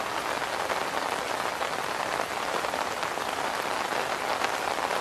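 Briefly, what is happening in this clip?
Steady rain falling on a tarp shelter and the grass and trees around it, a dense even hiss of drops.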